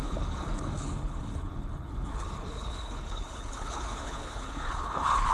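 Steady low road and engine rumble from a car driving in city traffic, heard through a dashcam inside the car. Near the end a louder, higher noise rises over it with a short knock.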